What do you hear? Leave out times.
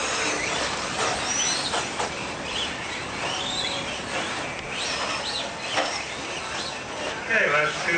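Radio-controlled off-road trucks racing on a dirt track, their motors whining and swooping up and down in pitch with the throttle, over a background of indistinct voices.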